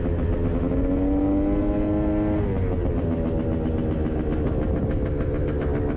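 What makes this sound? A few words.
scooter engine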